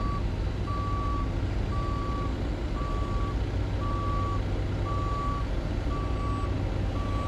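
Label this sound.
paving machinery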